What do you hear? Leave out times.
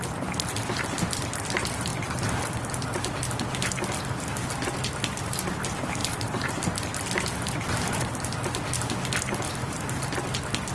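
Steady rain falling, made up of many small drop ticks over a constant hiss, with no change in level.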